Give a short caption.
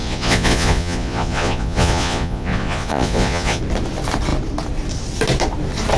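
Paper pages, vellum and tags of a handmade junk journal rustling and crinkling as they are handled and turned.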